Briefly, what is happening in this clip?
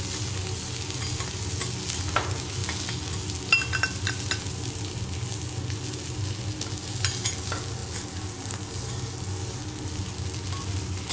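Garlic slices sizzling in oil on a hot steel teppanyaki griddle, a steady frying hiss, with metal spatulas scraping and clicking against the plate now and then.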